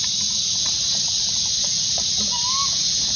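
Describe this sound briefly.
Forest ambience.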